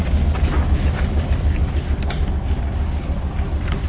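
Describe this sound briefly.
Narrow-gauge passenger train running along the track, heard from an open carriage window.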